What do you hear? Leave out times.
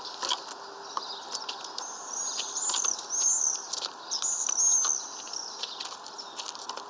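Great tits and a greenfinch feeding at a seed tray: many sharp clicks of beaks pecking and cracking sunflower seeds on the plastic tray, wings fluttering as birds come and go, and short high chirps.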